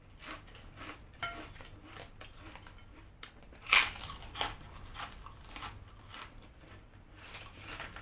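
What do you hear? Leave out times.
Fried prawn crackers (kerupuk udang) bitten and chewed close to a clip-on microphone: crisp, irregular crunching, with a few much louder bites scattered through.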